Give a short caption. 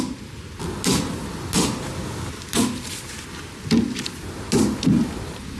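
Things being handled: a run of separate knocks and clacks.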